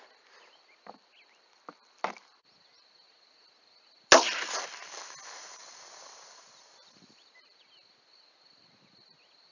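A single .22 rimfire shot from a Heritage Rough Rider revolver about three and a half seconds in. It is followed by a hiss, fading over about three seconds, as carbonated soda jets out of a punctured two-liter bottle.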